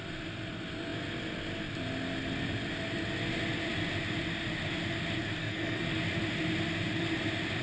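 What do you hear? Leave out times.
Yamaha WR250 dirt bike's single-cylinder engine running steadily under way at cruising speed on a dirt trail, with only slight changes in pitch.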